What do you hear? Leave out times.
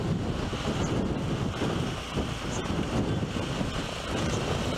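Wind rushing over the microphone of a camera on a moving Royal Enfield motorcycle, with the bike's engine running at steady highway speed underneath.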